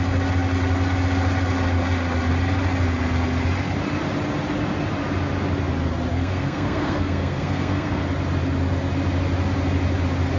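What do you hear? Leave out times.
Liebherr R 984 hydraulic excavator's diesel engine running steadily under digging load.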